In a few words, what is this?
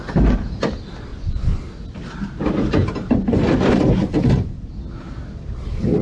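van door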